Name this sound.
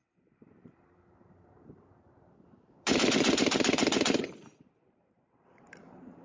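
machine gun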